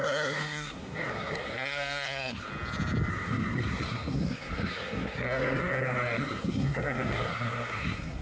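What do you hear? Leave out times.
Zwartbles ewes and lambs bleating, a dozen or so wavering calls one after another and sometimes overlapping, with wind rumbling on the microphone underneath.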